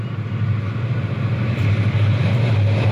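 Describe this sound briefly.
Hazara Express passenger train on Pakistan Railways.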